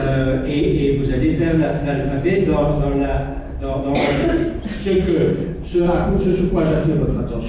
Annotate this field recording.
In the small Pierre de Coubertin auditoire, a course of politics.